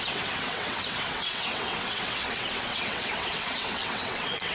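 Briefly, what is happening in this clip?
Wild birds chirping: many short, high calls scattered throughout over a steady outdoor hiss.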